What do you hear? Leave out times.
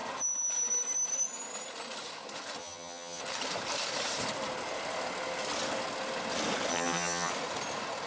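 Peterbilt 520 garbage truck with a Heil STARR automated side-loader body working the street: its diesel engine runs and its hydraulics drive the lifting arm, with air brakes in use.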